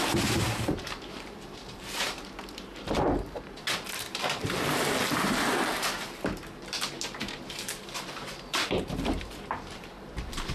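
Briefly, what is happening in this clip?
Workshop handling noise.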